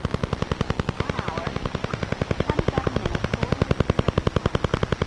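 Shortwave radio recording of the Soviet Duga over-the-horizon radar signal, the 'Russian woodpecker': a rapid, even tapping of about ten pulses a second over radio hiss.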